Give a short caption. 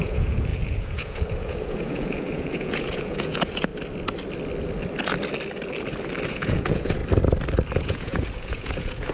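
Off-road skateboard's air-filled wheels rolling over pavement, a steady rumble with a few sharp cracks and clicks as the board is towed along by a dog.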